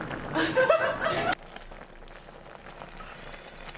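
A short voice in the first second and a half, then it cuts off suddenly and a pot of budae-jjigae (Korean army stew) is heard bubbling at the boil, a steady fine crackling hiss with faint pops.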